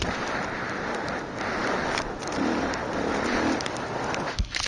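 Enduro dirt bike engine running under throttle on a rough trail, heard through a helmet camera and buried in a heavy rush of wind and trail noise. A hard knock comes right at the start and another about four and a half seconds in, as the bike hits bumps, followed by a rattle of small knocks.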